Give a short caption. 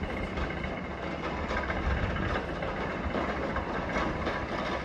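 Steady mechanical noise with several high whining tones over a hiss.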